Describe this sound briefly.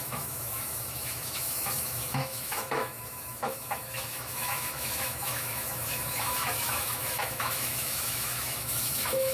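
Dishes being washed by hand at a kitchen sink: tap water running steadily, with scattered clinks and knocks of plates and pans, a few of them ringing metal clanks.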